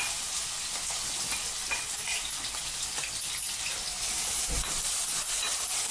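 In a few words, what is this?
frying onions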